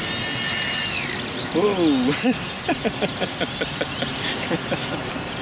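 A model helicopter's steady high motor and rotor whine winds off a little over a second in, after the landing. Then come a short gliding, voice-like sound and a run of sharp clicks, about three or four a second, the loudest a little after two seconds in.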